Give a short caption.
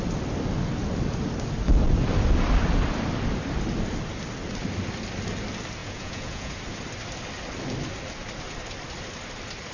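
Steady heavy rain with rolling thunder.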